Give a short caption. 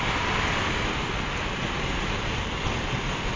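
Steady wind and road noise of a car travelling fast on a highway, heard from inside the moving car.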